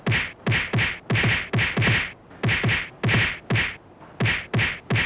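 A rapid flurry of fight-scene hits, like punches and kicks: about two or three hard whacks a second, each with a dull thud under it.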